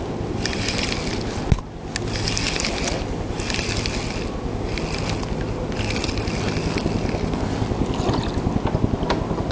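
Trout being fought and reeled in to a kayak: rod, reel and water noise with wind on the microphone. There is one sharp click about a second in, and the sound grows louder and more pulsing near the end as the fish comes up to the boat.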